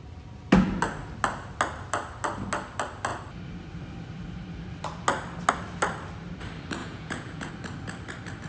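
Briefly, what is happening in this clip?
Table tennis ball clicking off the bat and bouncing on the table in quick runs of hits, with short pauses between runs.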